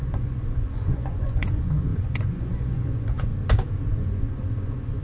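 About half a dozen scattered, irregularly spaced clicks from a computer mouse and keyboard as commands are given in the drawing program, over a steady low hum.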